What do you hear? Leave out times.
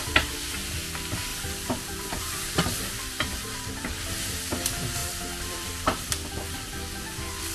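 Meat and garlic sizzling in a stainless-steel skillet while a wooden spoon stirs them, with sharp knocks of the spoon against the pan now and then.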